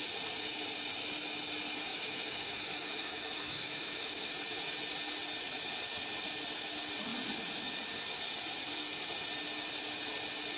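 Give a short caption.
CNC router spindle running at high speed with a steady high-pitched whine while a pointed engraving bit cuts letters into a board. A lower hum comes and goes underneath.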